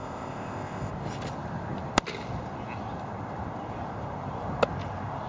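A baseball smacking into a leather glove: one sharp pop about two seconds in and a second, smaller one about two and a half seconds later, over a low steady outdoor background.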